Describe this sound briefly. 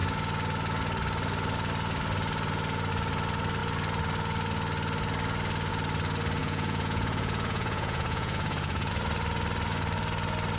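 Kohler 6.5 hp single-cylinder engine of a 27-ton log splitter running steadily, its note shifting slightly now and then as the splitter's ram is cycled to purge air from freshly changed hydraulic fluid.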